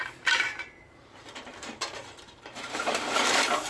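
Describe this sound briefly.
Clattering and scraping of stored junk (metal poles, plastic lids and a plastic crate) being shifted by hand and knocking together, in four separate bursts.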